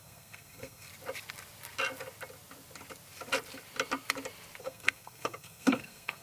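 A gloved hand working a nut on a threaded ball joint stud: a run of irregular small metal clicks and knocks, with one heavier knock about six seconds in.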